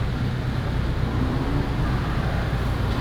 遊園路二段203巷1弄, Dadu Dist., Taichung City - the vendors are packing up
the vendors are packing up, in the Traditional Markets, traffic sound, Binaural recordings, Sony PCM D100+ Soundman OKM II
Taichung City, Taiwan